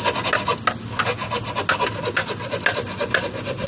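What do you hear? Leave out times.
Hand tool work.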